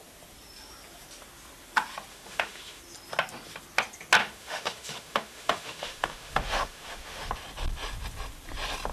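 Hands pressing and pinching pizza dough into a metal pizza pan on a wooden table: a run of irregular sharp clicks and knocks, then a heavier rubbing and scraping that stops suddenly near the end.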